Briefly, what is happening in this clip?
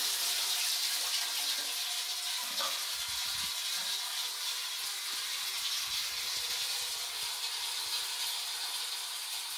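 Royal Venton New Coronet low-level cistern flushed by its lever.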